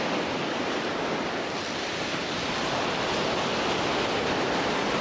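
Ocean surf breaking and washing up the beach: a steady rush of waves.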